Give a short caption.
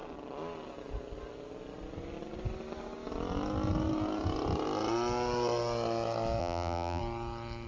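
Radio-controlled Edge 540 aerobatic model plane in flight, its engine and propeller note repeatedly rising and falling in pitch as it manoeuvres.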